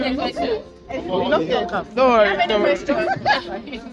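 A group of people talking and exclaiming over one another, with one loud voice rising and falling in pitch about halfway through.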